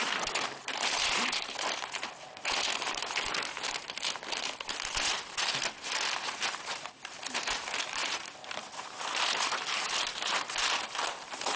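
Newspaper pages rustling and crinkling in irregular bursts as cats play on and around the spread-out sheets.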